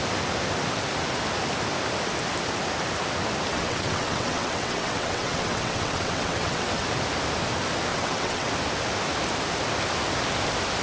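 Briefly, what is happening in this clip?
Steady rain falling, an even hiss that holds the same level throughout.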